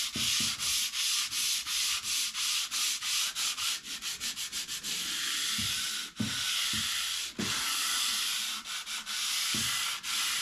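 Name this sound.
sandpaper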